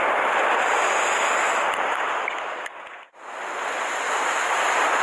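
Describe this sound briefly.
Steady wash of sea surf on a rocky shore, mixed with wind.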